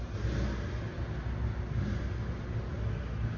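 Shelby Series 1's 4.0-litre DOHC 32-valve V8 idling steadily, heard from behind at its dual exhaust tips.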